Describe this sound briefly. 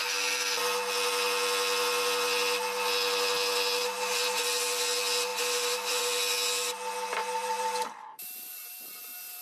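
Electric scroll saw running and cutting a circle out of a wooden board: a steady motor hum with the blade rasping through the wood.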